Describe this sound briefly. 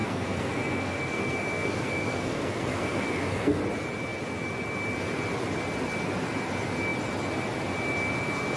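Circular-saw sawmill line running: saw motors and chain feed conveyor make a steady roar with a constant high whine.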